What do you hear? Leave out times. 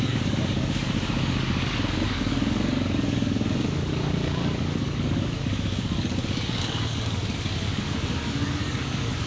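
A motorcycle engine running steadily on the move.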